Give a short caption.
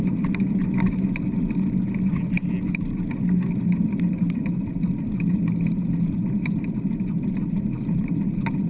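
Steady rumble of a wheeled dog rig rolling over wet beach sand as it is pulled by a team of four sled dogs, with scattered light rattles.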